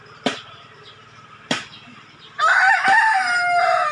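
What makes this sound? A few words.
rooster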